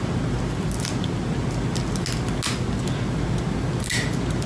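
A few faint, sharp clicks and snips from handling a fingerboard deck as excess grip tape is worked off its edge: three clearer ones roughly a second and a half apart, the loudest near the end.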